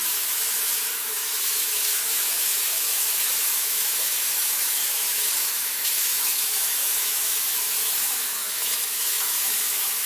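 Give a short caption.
Running water in a tiled bathroom.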